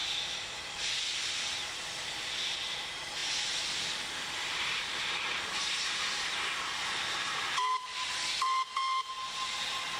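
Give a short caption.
Pakistan Railways HG/S broad-gauge steam locomotive starting slowly with a train of tank wagons: steam hissing from around the cylinders.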